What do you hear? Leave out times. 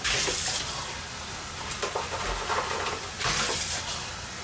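Water running and splashing in three short spells as the brush-rinse water is changed, so that blue paint in the old water does not muddy the orange.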